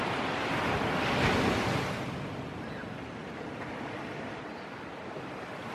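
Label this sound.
ocean waves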